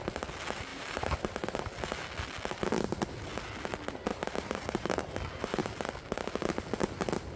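Fireworks display: rapid strings of bangs and crackling pops, bunched into volleys every second or two.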